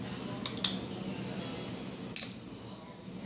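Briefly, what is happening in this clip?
Orthodontic metal hand instruments snipping and clicking at braces wires and ligature ties: about eight short, sharp snips, some in quick pairs.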